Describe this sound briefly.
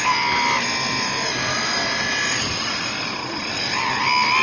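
Small electric hydraulic pump of an RC excavator whining, with several steady tones.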